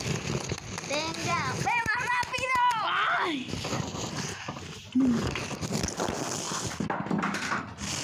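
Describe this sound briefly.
Children's voices talking indistinctly and making play noises, over rustling and clicking from plastic toy figures being handled.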